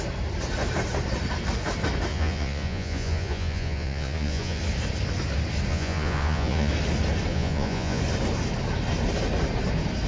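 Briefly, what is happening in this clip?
Freight cars rolling past: a steady heavy rumble of steel wheels on rail, with a continuous clickety-clack of wheel sets clicking over the rail joints.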